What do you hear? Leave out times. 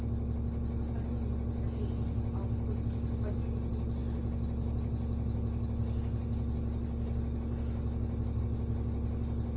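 A New Flyer D40LF diesel transit bus engine idling steadily, heard from inside the cabin.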